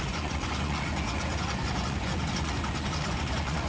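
A white Pontiac Firebird's engine idling with a low, pulsing rumble as the car creeps past at walking pace.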